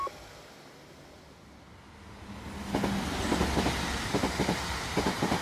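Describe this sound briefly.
A phone call ends with a click and three short, identical beeps. After a moment of quiet, a train sound fades in: a steady rumble with irregular clattering.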